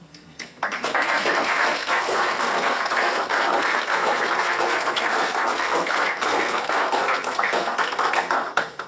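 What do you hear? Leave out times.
A short burst of audience laughter.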